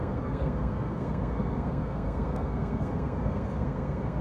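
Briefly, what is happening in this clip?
Steady airliner cabin noise during descent: engines and rushing airflow heard from inside the cabin, deep and even, with a thin steady high whine on top.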